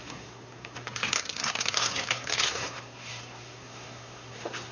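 Plastic bag crinkling and rustling as raw chicken is handled out of it, dense crackles for the first few seconds and then quieter.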